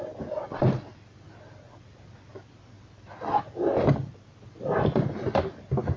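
A cardboard mystery box in clear plastic packaging handled and turned over: one sharp knock about a second in, then two stretches of plastic crinkling and rubbing, with a few small knocks near the end.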